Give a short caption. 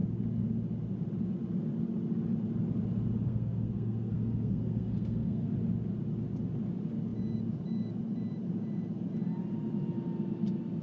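Jet engine noise inside an airliner cabin during takeoff.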